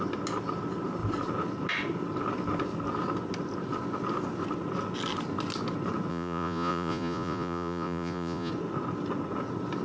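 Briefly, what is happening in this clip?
Kitchen handling noises.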